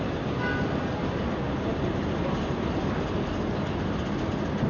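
Steady rumbling din of street traffic mixed with a running escalator's machinery, with a brief faint high squeal under a second in.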